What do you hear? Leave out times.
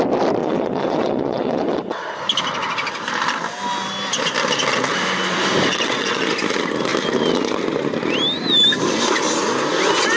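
Rally car engines revving hard and accelerating, the pitch climbing in steps through gear changes.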